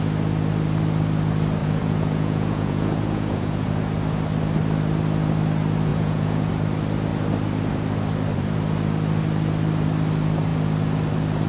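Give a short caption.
Steady low hum with several close pitches, over an even bed of hiss and no speech: the noise floor of an old recording running on with nothing spoken.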